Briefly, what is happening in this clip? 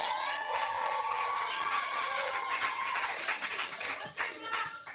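Audience clapping and cheering, many voices calling out over the claps.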